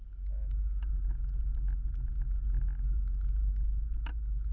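Vehicle driving a rough dirt track, heard through a camera mounted outside the body: a heavy low rumble of engine, wind and road, with frequent sharp knocks and rattles from the bumpy surface. The sound comes in abruptly as the scene starts.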